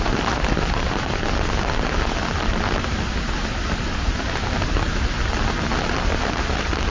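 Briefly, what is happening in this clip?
Steady rain falling and pattering on surfaces.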